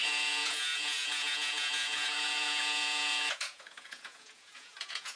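Electric motor of a homemade disc sander running while a piece of wood is held against the sanding disc: a steady hum with a sanding hiss that stops abruptly about three seconds in. After it come faint clicks as a T-handle hex key is fitted to the bolt at the disc's centre.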